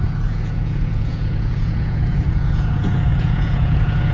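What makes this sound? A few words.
tractor engine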